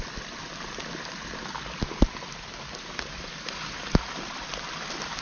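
Steady patter of rain in a wet forest, with a few sharp snaps of twigs underfoot as someone walks over needle litter; the loudest snap comes about two seconds in.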